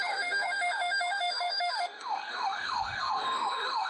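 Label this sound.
weather radio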